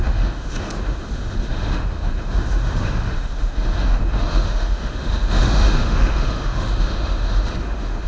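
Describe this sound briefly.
Sea kayak being paddled: water splashing and lapping at the hull.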